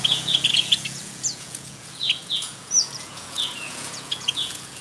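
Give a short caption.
Caged Java sparrows fluttering their wings and calling with short, sharp chirps.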